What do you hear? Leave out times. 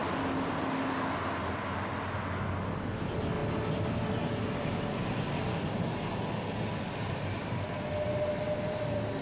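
Articulated electric trams running on street track.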